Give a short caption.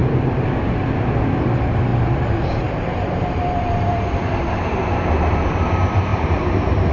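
Kobe Municipal Subway 6000 series train running at speed through a tunnel, heard from inside the car.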